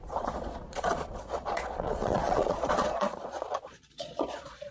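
Small cardboard tea box being handled and opened by hand: a string of light taps, scrapes and rustles of the cardboard, with a short pause a little before the end.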